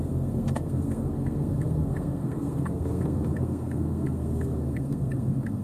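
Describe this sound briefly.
Cabin noise of a Mazda Biante minivan with the 2.0-litre SkyActiv petrol engine and a conventional six-speed torque-converter automatic, driving steadily: a low, even engine and road rumble.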